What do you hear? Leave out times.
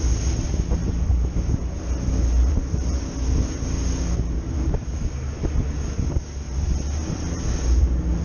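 Aluminum boat running at speed through choppy water: the outboard motor running steadily, water rushing and slapping against the hull, and heavy wind buffeting the microphone.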